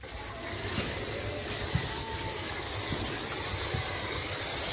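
High-pressure plunger-pump washer spraying: a steady hiss of the jet with a low rumble underneath. The spray cuts out briefly right at the start, then resumes.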